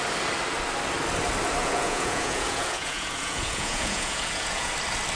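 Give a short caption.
Water from a kitchen faucet sprayer running onto a two-stroke cylinder in a stainless steel sink while it is scrubbed.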